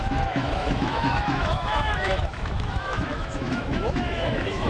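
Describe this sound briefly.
Pitch-side football match sound: players and spectators shouting and talking, indistinct and overlapping, over a steady low rumble.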